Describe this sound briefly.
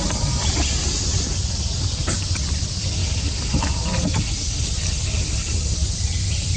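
Steady high insect drone of a tropical forest, with a faint low rumble and a few brief crackles as a young macaque climbs through thin branches.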